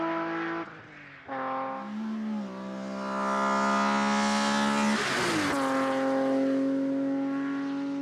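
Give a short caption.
Hillclimb-prepared BMW E30 race car with a 3-litre engine at full throttle, revving up hard and changing up through the gears, each shift a sudden drop in pitch before it climbs again, over several passes.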